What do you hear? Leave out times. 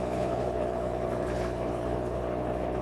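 Small engine of a motorized track drive for skis running under load.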